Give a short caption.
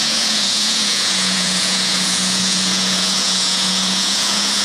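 International limited pro stock pulling tractor's turbocharged diesel engine at full power as it launches and drags the sled.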